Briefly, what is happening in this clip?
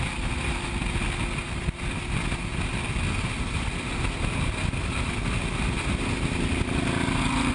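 Steady wind rush on a motorcycle-mounted camera at highway speed, mixed with the drone of several motorcycle engines riding in a group.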